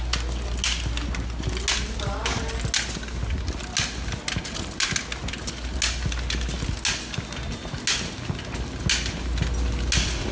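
Footsteps of people walking on a hard concrete floor: sharp heel clicks about once a second, with fainter steps between them, over a steady low hum.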